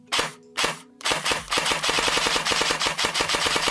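Grand Power R15 Freya airsoft AEG gearbox dry-firing: two single shots, then a sustained run of rapid fire at about a dozen shots a second, with the motor's whine underneath.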